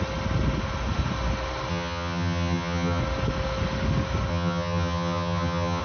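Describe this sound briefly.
John Deere combine harvester's diesel engine running as the machine drives and turns slowly.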